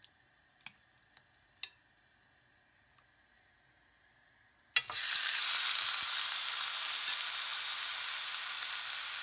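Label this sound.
frying meat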